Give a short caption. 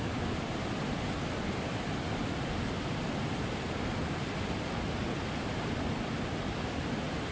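Rushing water of a mountain waterfall cascading over boulders, a steady loud rush.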